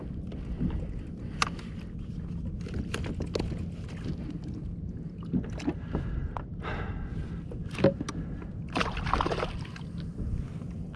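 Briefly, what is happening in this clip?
Water lapping against a plastic fishing kayak, with scattered knocks and clatter of gear on the deck.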